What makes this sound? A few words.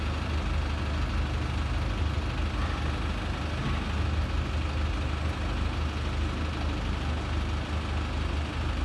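street traffic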